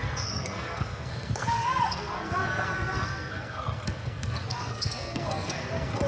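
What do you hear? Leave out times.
Indoor basketball game on a hardwood court: a ball bouncing, many short high sneaker squeaks, and players and onlookers calling out indistinctly, all echoing in a large gym hall.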